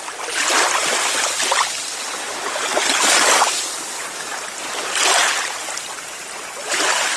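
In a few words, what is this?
rushing noise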